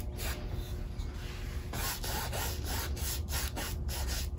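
Paintbrush stroking white acrylic paint across a canvas: a faint, uneven brushing noise, stroke after stroke.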